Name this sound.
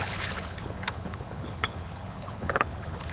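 fish splash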